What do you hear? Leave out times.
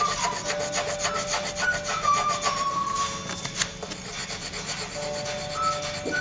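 Coloured pencil scratching rapidly back and forth on paper in quick shading strokes. A faint tune of short descending notes repeats behind it.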